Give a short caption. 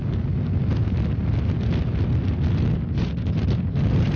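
Wind buffeting the phone's microphone, loud, over the engine and rushing water of a speedboat running at high speed.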